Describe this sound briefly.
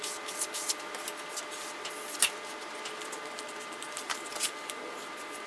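Plastic spreader scraping and smearing polyester finishing putty over a primed cast-iron Bridgeport mill ram: soft, irregular scrapes and squishes.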